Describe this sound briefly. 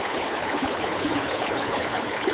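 Shallow stream rushing and gurgling over rocks, a steady even babble.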